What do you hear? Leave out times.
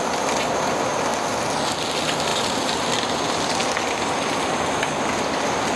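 Ribeye steaks sizzling over hot charcoal in a kettle grill: a steady hiss with scattered small crackles and pops from the coals flaring up under the meat.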